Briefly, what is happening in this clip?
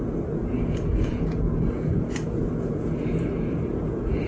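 Scattered light clicks and taps of hands handling the plastic cooling-fan housing of an open laptop.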